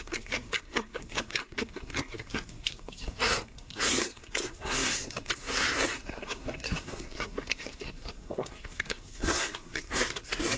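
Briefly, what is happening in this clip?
A person eating close to the microphone, chewing and biting into saucy food with many short wet smacks and crunches.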